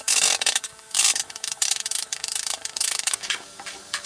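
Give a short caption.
Kitchen knife chopping chicken fillet into small pieces on a plastic cutting board.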